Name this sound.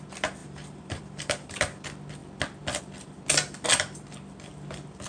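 spoon and bowl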